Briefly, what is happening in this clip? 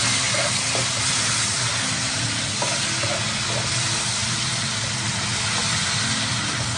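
Pork ribs and salted pork sizzling in a hot wok, hissing steadily as freshly poured vinegar boils off.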